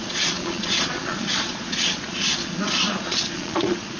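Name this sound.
vegetable peeler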